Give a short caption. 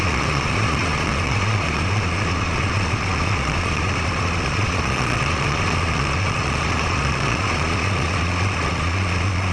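Maule floatplane's piston engine and propeller running steadily in flight, a constant low drone heard from outside the airframe with rushing air mixed in.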